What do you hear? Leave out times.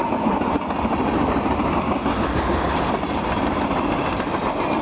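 Freight train cars rolling steadily past, steel wheels running on the rails in a loud, continuous clatter.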